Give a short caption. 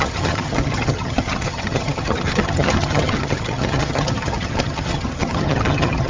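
Horse-drawn wooden carriage travelling over a rough dirt road: a steady rattle and creak of the cart with many small knocks, and the horse's hooves clopping.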